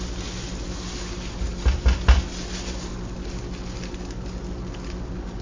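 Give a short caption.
Silicone spatula scraping thick soap batter out of a plastic pitcher into a soap mold, with crinkly plastic-glove rustle and a few clusters of three or four quick knocks.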